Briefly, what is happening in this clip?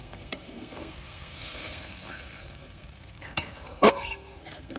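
Water poured into a hot metal wok of fried potatoes in spice paste hisses and sizzles loudly.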